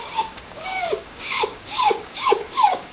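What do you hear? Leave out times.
Cairn terrier whining with a stuffed toy held in her mouth: one short whine.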